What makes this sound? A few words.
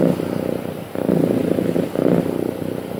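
cat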